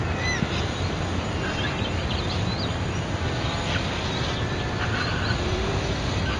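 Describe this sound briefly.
Wild birds calling: short chirps and whistles scattered throughout.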